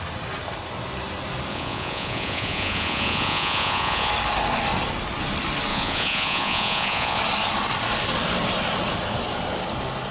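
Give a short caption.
American Flyer S-gauge Santa Fe PA/PB diesel set running on a test run after its rebuild.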